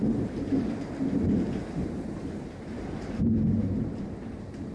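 Thunder rumbling in a series of low rolls, the loudest about three and a half seconds in, over steady heavy rain.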